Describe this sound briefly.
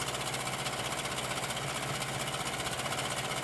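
JCB backhoe loader's diesel engine running steadily while the backhoe digs gravel.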